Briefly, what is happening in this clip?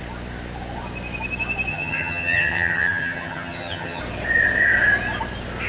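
Birds calling in short, separate chirps.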